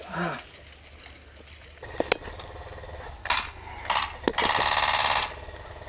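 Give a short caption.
Airsoft guns firing.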